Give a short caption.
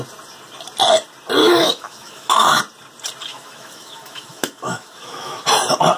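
A man hacking and retching in several bouts, his voice straining and bending in pitch as he tries to bring up phlegm, which he says comes up with blood every day.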